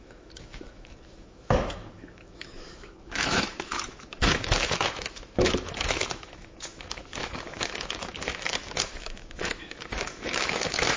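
Plastic wet-wipe packet crinkling and tearing as it is opened and a wipe is pulled out, in repeated rustling spells. A single sharp knock about a second in is the loudest sound.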